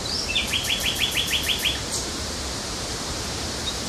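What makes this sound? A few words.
nightingale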